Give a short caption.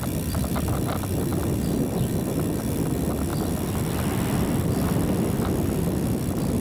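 Wind on the microphone and the tyre rumble of a bicycle rolling on a paved street, picked up by a camera on the handlebars.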